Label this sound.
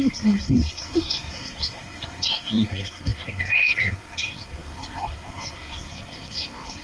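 bird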